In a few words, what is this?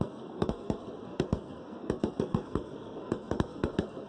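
fireworks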